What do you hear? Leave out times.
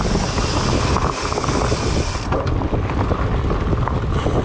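Wind rushing over the microphone as a fat-tire mountain bike gathers speed on a downhill.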